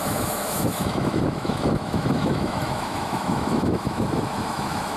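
Great Western Railway Class 165 diesel multiple unit moving off from the platform close by, its underfloor diesel engines running with wheel and rail noise, overlaid by irregular low thumps.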